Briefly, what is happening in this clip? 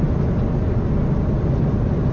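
Steady drone of a large aircraft's engines and rushing airflow heard inside the cockpit in level flight, an even low noise with no changes.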